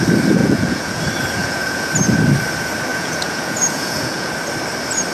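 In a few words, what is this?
wind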